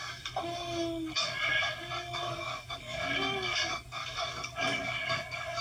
Sound effects > Human sounds and actions
Hotel fuck
staying in a hotel listening to a hot fuck in the room next to me